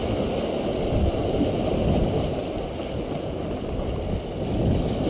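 Wind buffeting the microphone in a steady low rush, over waves washing against the jetty's rocks.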